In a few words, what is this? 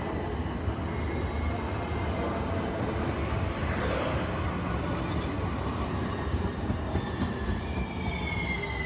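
light rail train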